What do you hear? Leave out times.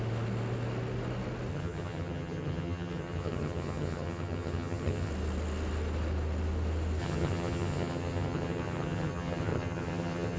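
1968 Chevrolet pickup driving with its added propeller running, a loud steady drone heard from inside the cab.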